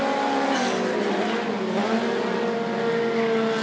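Several four-cylinder mini stock race cars running hard together on a dirt oval: a steady engine drone whose pitch wavers a little as the cars pass.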